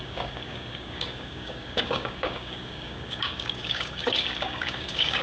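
Water splashing and dripping in a plastic baby bath tub as water is poured in from a mug. Scattered small splashes start about one and a half seconds in and grow busier in the second half.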